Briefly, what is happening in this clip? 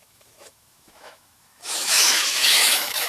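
Plastic stretch wrap being pulled off its roll and drawn around a bundle of split firewood, making a rasping, zipper-like sound. There are two long pulls.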